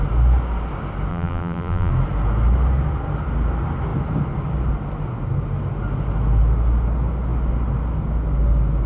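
Low, steady rumble of a car's engine and tyres heard inside the cabin, swelling and easing every few seconds.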